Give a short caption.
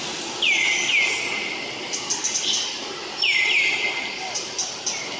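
A bird calling.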